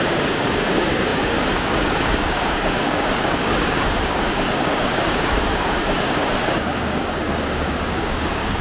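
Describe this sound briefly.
Fast glacial river rushing over stones, a steady full-range roar of water.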